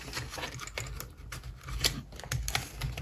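Paper banknotes and clear plastic binder pouches being handled: faint rustling and crinkling with scattered small clicks.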